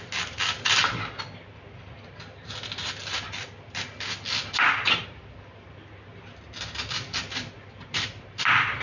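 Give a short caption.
Kitchen knife slicing through a raw peeled elephant yam on a wooden cutting board: three bouts of quick cutting strokes.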